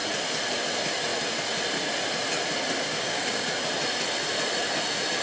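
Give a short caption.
Standing LNER A3 Pacific steam locomotive No. 60103 Flying Scotsman hissing steadily as steam escapes while it waits under steam, with a few short, slightly louder sounds over the hiss.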